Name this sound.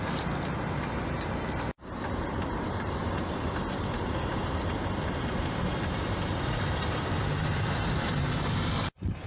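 snowblower tractor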